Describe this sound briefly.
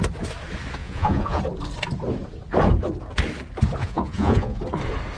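Irregular knocks and thumps of a freshly caught snapper being handled and laid on a measuring mat on a boat's carpeted deck.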